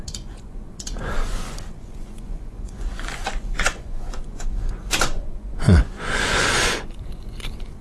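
Computer keyboard keystrokes and mouse clicks, scattered and irregular, with one louder knock about six seconds in.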